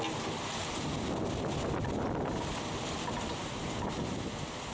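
Thunderstorm rain and wind in a steady, loud rush, with wind buffeting the microphone.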